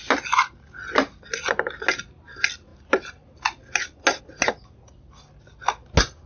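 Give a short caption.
Metal spoon clinking and scraping against a ceramic plate while stirring minced lemongrass with seasoning: a rapid, irregular run of sharp clinks.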